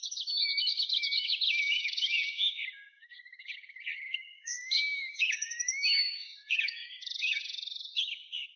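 A songbird singing: a long run of high, fast chirps and trills mixed with short rising whistles, with brief pauses between phrases.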